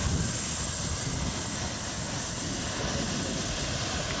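Model jet turbine engines of a large RC Concorde running while it taxis. A steady rush with a thin high whine.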